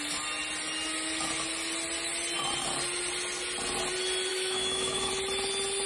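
Handheld electric mixer running steadily, its beaters whipping two eggs in a stainless steel bowl; the motor's hum creeps slowly higher in pitch.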